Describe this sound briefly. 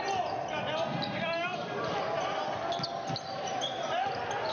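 Basketball game on a hardwood gym floor: the ball bouncing and dribbling, sneakers squeaking, and indistinct voices of players and spectators, echoing in a large hall.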